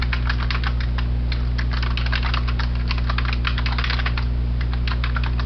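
Typing on a computer keyboard: a fast, uneven run of keystroke clicks over a steady low hum.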